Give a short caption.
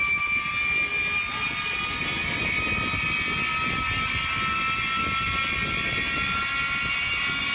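Large belt-driven electric blower motor spooling up slowly, a whine climbing steadily in pitch over a rough grinding rumble. The sound comes from bearings that are worn out.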